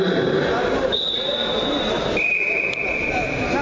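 Wrestling referee's whistle: two long steady blasts, the first higher and the second lower, starting the bout, over the chatter of spectators in the hall.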